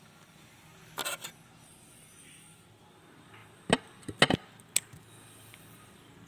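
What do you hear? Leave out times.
A smartphone being handled and repositioned on a counter: a couple of light clicks.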